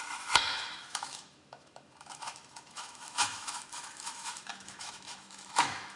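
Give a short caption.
Spyderco Delica folding knife slicing through corrugated cardboard: scratchy cutting strokes broken by several sharp clicks.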